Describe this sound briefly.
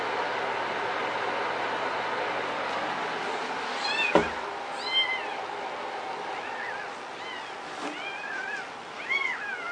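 Kitten mewing over and over in high, thin cries, while its mother carries it to her nest.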